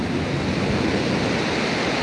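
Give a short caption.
Surf breaking and washing over a shingle beach.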